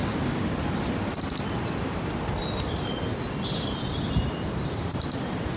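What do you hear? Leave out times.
European robin giving alarm calls, warning of a predator.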